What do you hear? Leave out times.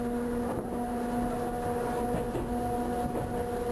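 Choshi Electric Railway train car running at steady speed, heard from inside the car: a steady whine from the running gear over the rumble of the wheels on the rails.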